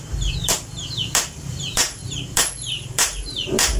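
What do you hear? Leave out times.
Hand hammer forging a red-hot steel knife blade on a small block anvil.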